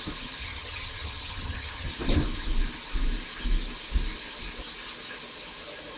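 Ground beef, onion and cream of mushroom soup mixture sizzling with a steady hiss in a cast iron skillet, with a couple of light knocks.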